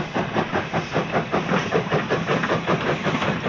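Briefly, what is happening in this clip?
Barton Wright 0-6-0 saddle tank steam locomotive working a train of wagons.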